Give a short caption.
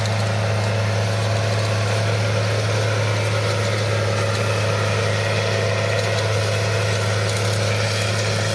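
New Holland T8020 tractor running steadily under load while pulling a Schuitemaker Rapide 145 loader wagon that picks up grass windrows, the engine hum mixed with the clatter of the wagon's pickup.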